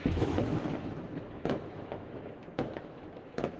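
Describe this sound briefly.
Many fireworks going off across a neighbourhood.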